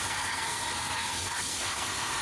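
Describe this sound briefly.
Dual-head CO2 laser fabric cutting machine running.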